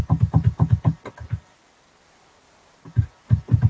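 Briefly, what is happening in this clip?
Computer mouse scroll wheel clicking as a PDF is scrolled.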